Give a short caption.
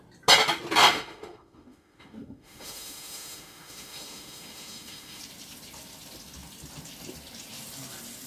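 Kitchen faucet running into a sink while hands are washed.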